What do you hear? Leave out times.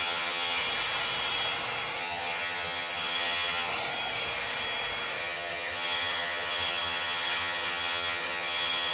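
Revlon One-Step hot-air brush (hair dryer and volumizer) running steadily: a constant rush of air with a thin high whine. It swells and eases a little as it is drawn through the hair.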